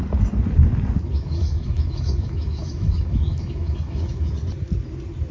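Outdoor ambience: small birds chirping faintly over a steady low rumble, with a couple of sharp knocks right at the start.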